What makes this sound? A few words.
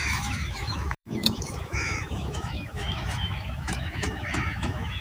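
crow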